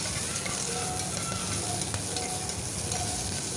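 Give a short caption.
Green chillies and whole spices (cinnamon, cloves, fennel) sizzling in hot ghee in an aluminium pressure cooker, a steady hiss, while a steel ladle stirs and scrapes them around the pot with a few light ticks.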